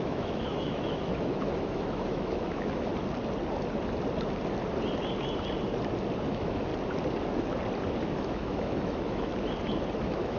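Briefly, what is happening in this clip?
Shallow rocky creek flowing over stones: a steady, even rush of water.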